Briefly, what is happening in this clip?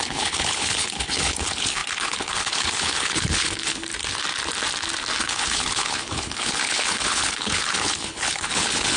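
Thin clear plastic zip bags crinkling and rustling as they are handled and packed away, with short pauses.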